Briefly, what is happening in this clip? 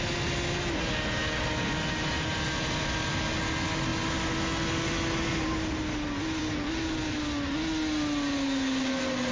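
Two-stroke sport motorcycle on expansion-chamber exhausts, heard from on board at racing speed with wind rushing past.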